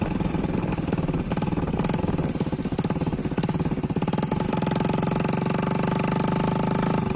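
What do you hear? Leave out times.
Modified Bajaj CT 100 motorcycle's single-cylinder four-stroke engine running under way through an upright tractor-style exhaust stack. The note stays steady and loud.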